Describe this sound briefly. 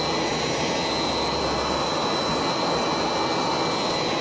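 Electric heat gun running steadily while shrinking heat-shrink tubing over a soldered wire splice: a constant rush of air with a thin, steady high whine over it.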